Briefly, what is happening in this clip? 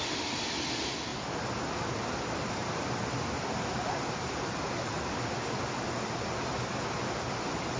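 Waterfall: a steady rush of falling water.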